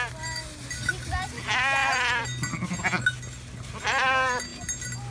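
Valais Blacknose sheep bleating: quavering bleats about two seconds in and again about four seconds in, with the end of another right at the start.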